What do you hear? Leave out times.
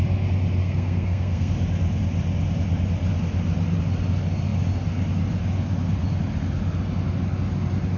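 Worldstar WS7.0 rice combine harvester running steadily while harvesting, with a constant low engine hum.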